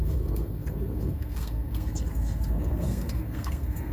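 Dog chewing a small piece of dried pig ear, with irregular crunching clicks of its teeth on the hard chew over a low rumble.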